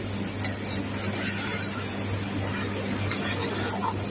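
Gulab jamun dough balls deep-frying in hot oil: a faint steady sizzle, with a few light ticks as they are stirred with a metal spoon.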